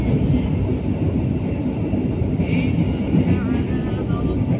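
Steady rumble of a passenger train running, heard from inside the carriage.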